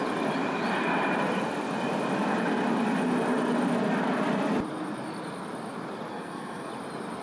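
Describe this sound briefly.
Twin turbofan engines of an Embraer E-Jet on the runway.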